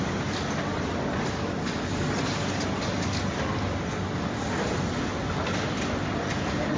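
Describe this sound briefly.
Ice cream extrusion line with a pneumatic pick-and-place robot running steadily.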